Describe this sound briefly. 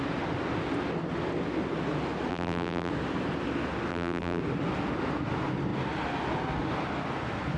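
Heavy rain in a thunderstorm: a loud, steady rush of noise with a strong low rumble underneath.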